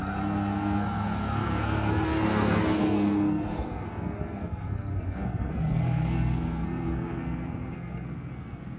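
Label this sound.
truck engine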